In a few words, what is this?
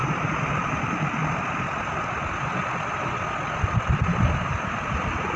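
machine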